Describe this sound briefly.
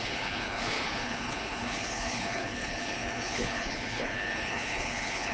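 Electric hair clipper running steadily as it cuts hair, a constant buzzing hum with a few faint ticks.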